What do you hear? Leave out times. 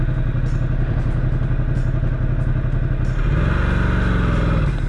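Ducati XDiavel S's Testastretta V-twin running steadily at low city speed.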